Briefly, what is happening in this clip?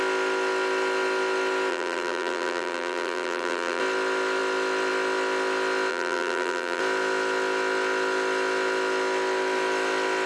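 Yong Heng portable high-pressure PCP compressor running steadily and loudly as it fills a PCP air rifle.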